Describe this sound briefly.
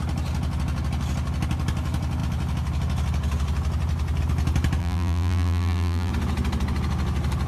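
Engine of a homemade truck heavily laden with sacks of corn, labouring up a steep dirt slope with a fast, even beat.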